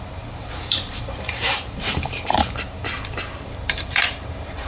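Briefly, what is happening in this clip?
Scattered light clicks, taps and scrapes as a PepperBall TCP launcher is handled and a thin metal rod is worked into it.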